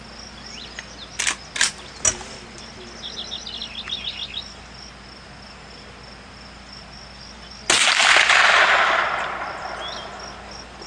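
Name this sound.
rifle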